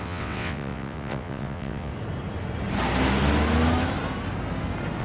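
Car engine running steadily, then a car drives past about halfway through, the engine note rising and getting louder before easing off. A few light clicks come before it.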